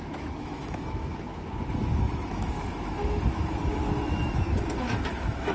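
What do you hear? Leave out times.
Automated side-loader garbage truck running at the curb, its diesel engine and hydraulic arm working.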